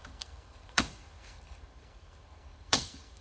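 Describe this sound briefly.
Machete chopping into nipa palm frond stalks: a run of sharp strikes.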